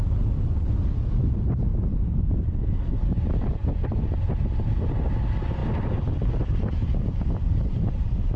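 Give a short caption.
Heavy wind buffeting the microphone on a moving motorcycle, with the small motorcycle's engine running underneath as it rides along a dirt road.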